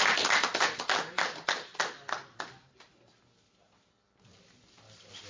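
Audience applause for a finished talk, heard as individual claps in a small room that thin out and stop about two and a half seconds in. Brief dead silence follows, then faint room noise returns near the end.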